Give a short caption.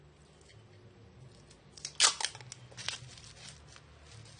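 Packing material crinkling and crackling as it is handled while stones are wrapped, with irregular sharp crackles and rustles, the loudest a handful of spaced-out sharp crackles.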